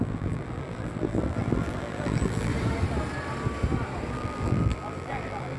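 A double-decker bus passing close by and pulling away, its engine and tyres rumbling unevenly, with a faint whine partway through. Street voices and wind on the microphone are mixed in.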